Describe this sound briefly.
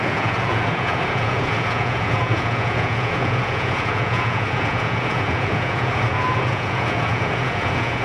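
A stone grist mill running: the millstones, gears and flat drive belts make a steady, loud, even clatter and rumble.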